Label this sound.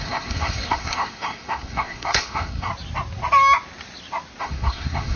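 chainsaw file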